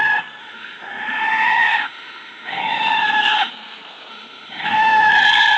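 Giraffe calls: four calls, each about a second long and held at a steady pitch, with short pauses between them.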